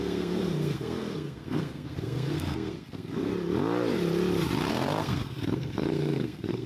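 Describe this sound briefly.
Honda Transalp 750 motorcycle's parallel-twin engine revving hard and dropping back again and again under full throttle.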